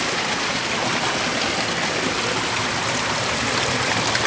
Berkeley - Strawberry creek
Strawberry creek just above the University of California in Berkeley campus
California, United States of America, 25 March, 04:14